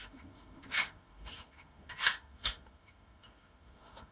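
A handful of irregular sharp clicks and ticks from a steel thread-repair tap being turned by hand in a T-handle, cutting oversize threads for an M10-1.5 insert in an aluminum oil pan. The loudest clicks come about one and two seconds in.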